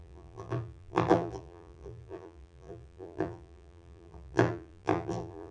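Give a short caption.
Scissors snipping through fabric in a series of sharp, irregular cuts, about eight in all.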